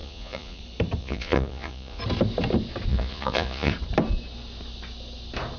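Flat pry bar levering painted wooden door trim off a garage door jamb: a string of sharp knocks and short creaks as the board and its nails work loose.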